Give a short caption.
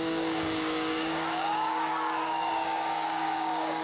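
Cars doing burnouts: engines held at steady high revs while the spinning tyres squeal in wavering tones.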